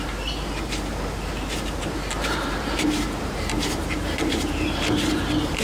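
Stabilized maple burl blank being screwed by hand onto a steel bottle-stopper mandrel, the mandrel's thread cutting into the wood with faint, irregular squeaks and clicks that come more often toward the end, over a low steady hum.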